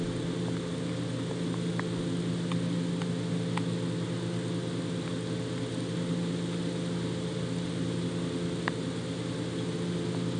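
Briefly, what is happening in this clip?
A steady low machine hum made of several steady pitched tones.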